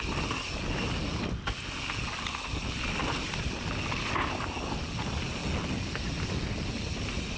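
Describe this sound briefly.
Wind buffeting the microphone over the steady rumble and rattle of a mountain bike ridden fast down a dirt trail: tyres on loose ground, chain and frame clattering, with scattered sharp knocks from roots and rocks.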